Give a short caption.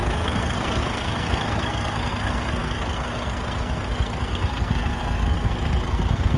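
DAF CF85.460 truck's PACCAR MX straight-six diesel idling steadily.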